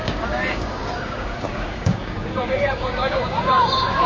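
A football struck by a kick, one sharp thud about two seconds in, over faint voices from the pitch and touchline.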